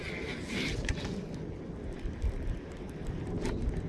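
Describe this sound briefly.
Baitcasting reel being cranked on a spinnerbait retrieve over steady faint background noise.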